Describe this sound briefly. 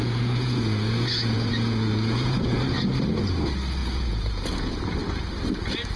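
Off-road truck's engine running hard under throttle as it crawls through a muddy creek hole.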